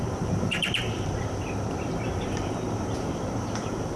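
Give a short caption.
Light-vented bulbul giving an unusual chirping call.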